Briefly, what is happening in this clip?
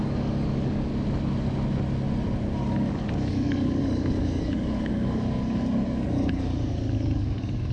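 Quad bike (ATV) engine heard from the rider's seat, running continuously under way.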